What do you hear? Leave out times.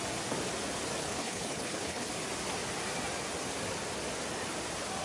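Steady rushing of floodwater pouring and streaming across indoor floors, an even, unbroken roar of water.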